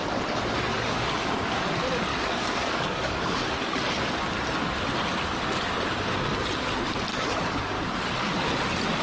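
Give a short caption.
Small sea waves lapping and splashing against shoreline rocks, a steady wash of water with wind buffeting the microphone.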